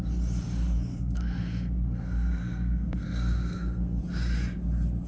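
A person breathing audibly close to the microphone, about five breaths, over a steady low hum, with one faint click about two and a half seconds in.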